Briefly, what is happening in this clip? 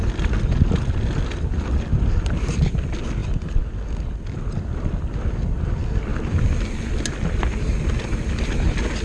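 Orbea Laufey hardtail mountain bike riding a rough dry dirt trail: wind buffeting the microphone over the constant rumble of tyres on the ground, with scattered clicks and knocks from the bike over bumps.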